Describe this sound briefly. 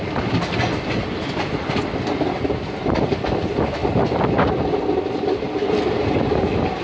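Passenger train running along the track, heard from inside the coach: a steady rumble with the irregular clickety-clack of the wheels over the rail joints.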